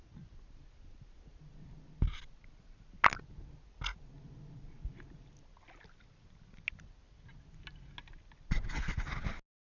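Muffled underwater sound heard through a submerged camera housing: a low rumbling with several sharp clicks and knocks, then a louder rush of noise near the end before the sound cuts off abruptly.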